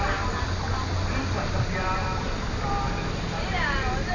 Ln., Sanshu Rd., Sanxia Dist., New Taipei City - the funeral
Next to the funeral is being held, Traffic Sound, Cicada sounds
Binaural recordings, Sony PCM D50+Soundman okm
New Taipei City, Taiwan, 8 July 2012